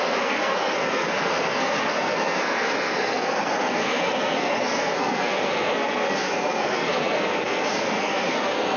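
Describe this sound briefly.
Shallow, rocky mountain stream flowing steadily over stones, close by and continuous.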